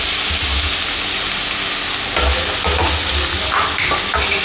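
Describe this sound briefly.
Chopped red onions sizzling in hot oil in a nonstick pan.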